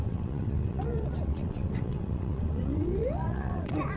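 Steady airliner cabin drone, with a short voice squeal that rises in pitch near the end as a baby is lifted into the air.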